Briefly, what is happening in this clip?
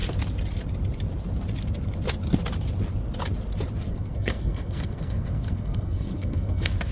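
Steady low background hum with scattered light clicks, taps and short scrapes as foam craft pieces are handled and pressed on with a hot glue gun.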